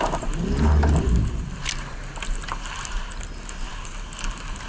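Baitcasting reel being cranked to wind in line, its gears giving a run of small light clicks, with a brief low rumble about a second in.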